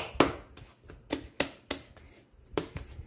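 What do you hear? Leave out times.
Pandesal bread dough being kneaded by hand on a silicone baking mat: about eight irregular slaps and pats as the dough is pressed and turned.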